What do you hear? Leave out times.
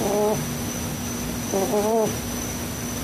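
Pet rabbit snoring in its sleep.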